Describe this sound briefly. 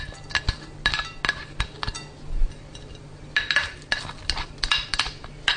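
A spoon clinking and scraping against ceramic dishes as chopped ingredients are knocked off a plate into a bowl.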